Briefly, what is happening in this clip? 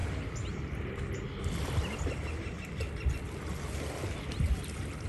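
Distant jet ski engine droning across open water under an uneven low rumble of wind on the microphone.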